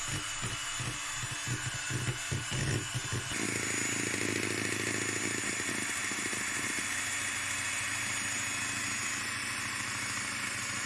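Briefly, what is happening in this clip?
Electric hand mixer running, its beaters whipping hot dissolved jelly into a pink foam in a plastic bowl.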